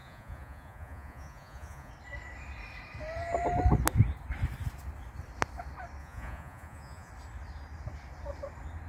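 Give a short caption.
Chickens clucking.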